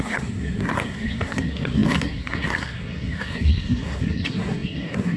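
A person's footsteps on asphalt: irregular light scuffs and clicks over low outdoor background noise.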